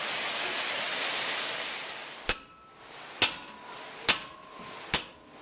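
Rushing stream water, then a hammer ringing against iron log dogs, struck about once a second from two and a half seconds in. The dogs are being driven into the log to hold it steady on the sash sawmill's carriage.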